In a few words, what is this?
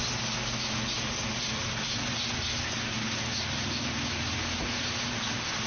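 steel wool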